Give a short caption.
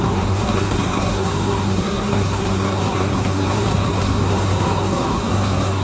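Steady, even hum of a small electric motor running: a low drone with fainter higher tones over it, unchanging throughout.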